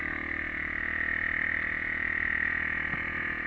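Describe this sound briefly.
Honda 400EX quad's single-cylinder four-stroke engine running steadily under way, heard muffled from a helmet-mounted camera.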